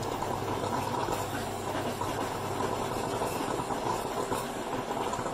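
Stainless steel moka pot heating on an induction hob, with a steady bubbling hiss as it brews.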